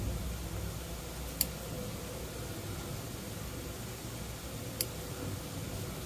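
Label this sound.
scissors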